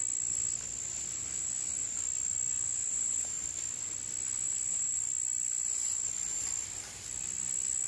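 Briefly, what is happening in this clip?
Crickets singing: a faint, steady, high-pitched trill.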